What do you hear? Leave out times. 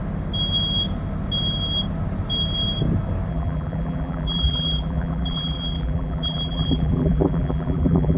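Smoke alarm sounding the temporal-three evacuation pattern.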